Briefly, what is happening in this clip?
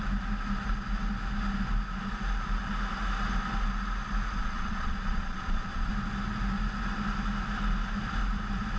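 BMW K1600GTL motorcycle's inline-six engine running at a steady cruise, mixed with wind and road noise. The sound stays even, with no revving up or down.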